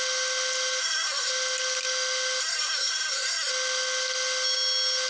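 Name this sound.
metal lathe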